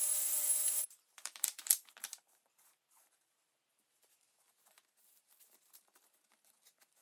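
A table saw running with a steady whine that cuts off abruptly about half a second in. A few faint wooden clicks and taps follow as small mitred pieces are set together on a bench, then near silence.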